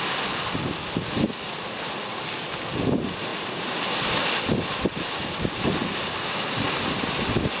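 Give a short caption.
Strong bora wind gusting hard, a steady rushing hiss with frequent low thumps where the gusts buffet the microphone.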